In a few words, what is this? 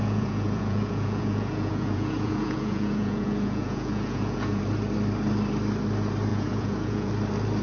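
riding mower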